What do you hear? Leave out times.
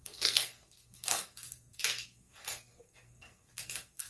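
Gamma Hi-Tech Gel Grip tape being pulled and worked along a pickleball paddle handle: a series of short, sticky crackling rips.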